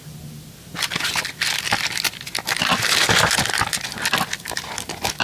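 A shiny foil blind-bag pack crinkling and crackling as hands handle it and open it. The crinkling starts about a second in and goes on in a dense, irregular run.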